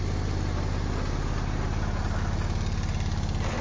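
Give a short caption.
Wheel Horse 267HE ride-on mower's engine running steadily through its new exhaust system.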